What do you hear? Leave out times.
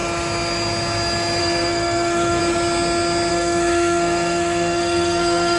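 Electric air pump built into an auto-inflatable paddling pool running with a steady hum, blowing up the pool's walls.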